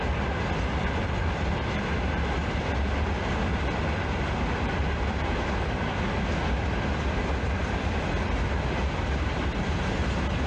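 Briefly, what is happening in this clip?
Freight train of open gondola wagons rolling past: a steady rumble with the clicking of wheels over rail joints.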